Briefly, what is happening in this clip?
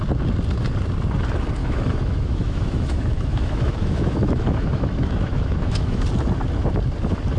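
Wind buffeting the microphone of a camera on a moving mountain bike: a loud, steady rumble with scattered knocks and rattles from the ride over the trail.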